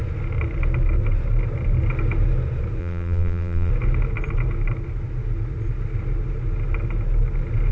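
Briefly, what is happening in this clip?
Airflow rushing over a wing-mounted camera's microphone in hang glider flight: a steady low wind rumble with gusty buffeting.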